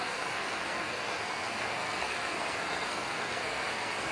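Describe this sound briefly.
A loud, steady rushing hiss that does not change, with no distinct strikes or tones in it.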